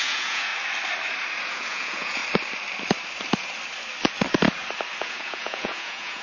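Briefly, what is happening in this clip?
Several battery-powered Plarail toy trains running on plastic track.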